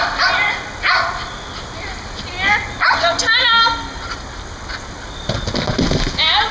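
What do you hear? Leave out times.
Dog barking at intervals, mixed with a handler's short called-out cues to the dog as it runs an agility course.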